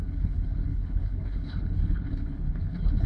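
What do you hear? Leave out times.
Steady low engine rumble from heavy equipment.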